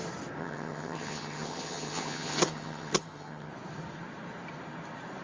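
Steady road and engine noise inside a moving car's cabin, with two sharp knocks about half a second apart near the middle.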